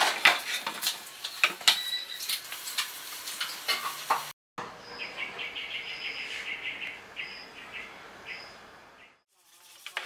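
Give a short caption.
Woodworking sounds: wooden pieces knocking and rubbing.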